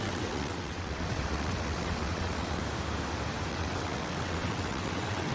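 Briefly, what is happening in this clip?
Steady rush of whitewater tumbling over a shallow, rocky river cascade close by.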